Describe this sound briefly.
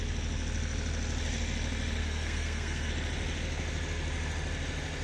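Small portable petrol generator running steadily: a constant low engine drone with a hiss over it.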